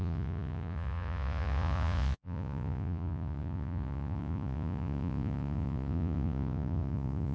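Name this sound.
car engine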